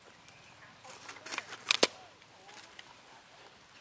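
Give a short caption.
Dry leaf litter and twigs crackling and snapping as monkeys move over the forest floor.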